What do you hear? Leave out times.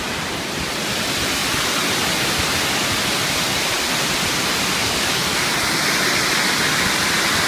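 Waterfall's rushing water.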